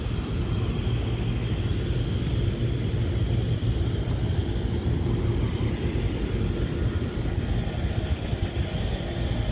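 Packaged rooftop HVAC unit running: a steady low rumble with a faint whir.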